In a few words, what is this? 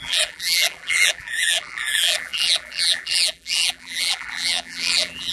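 myna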